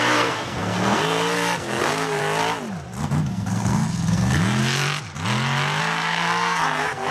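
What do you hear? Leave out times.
Engines of tube-frame off-road racing buggies revving hard as they claw up a steep dirt hill, the pitch sweeping up and falling back over and over as the throttle is worked, with several buggies heard in turn.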